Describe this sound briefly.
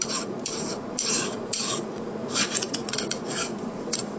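An 8-inch flat file rasping in quick, irregular strokes along the edges of a die-cast metal locomotive underframe, filing off casting flash.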